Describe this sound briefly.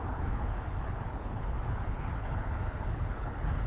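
Steady rumble and hiss of a vehicle travelling along a wet road, with wind on the microphone.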